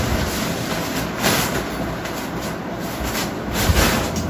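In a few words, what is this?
footsteps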